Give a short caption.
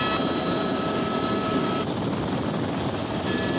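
Helicopter in flight, heard from inside the cabin: a loud, steady rotor and engine drone with a constant high whine over it.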